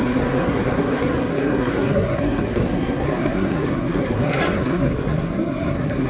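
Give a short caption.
Steady wind rush and engine hum of a Honda CBR600RR sport bike cruising on a wet highway in the rain.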